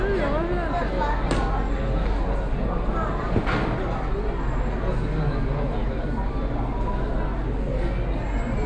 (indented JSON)
{
  "title": "Hualien Station, Taiwan - Station hall",
  "date": "2014-01-18 14:24:00",
  "description": "in the Station hall, Binaural recordings, Zoom H4n+ Soundman OKM II",
  "latitude": "23.99",
  "longitude": "121.60",
  "timezone": "Asia/Taipei"
}